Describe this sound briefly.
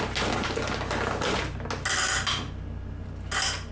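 Plastic resealable pouch crinkling and rustling as chocolate chips are shaken out of it.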